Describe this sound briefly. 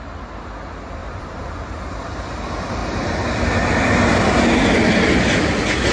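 Long freight train of tank wagons passing close by on the rails.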